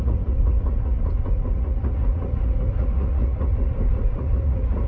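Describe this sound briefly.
Electric Cat 320 Z-Line excavator tracking along, heard from inside the cab: a loud, steady hum and whine from its electric drive and hydraulics, with rattle from the steel tracks.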